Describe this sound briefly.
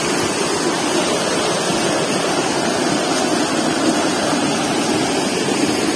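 Waterfall.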